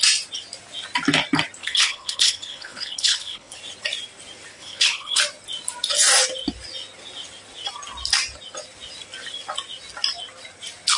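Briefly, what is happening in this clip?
Close-up eating sounds of a fried chicken leg: bites, chewing and wet mouth clicks and smacks at irregular intervals.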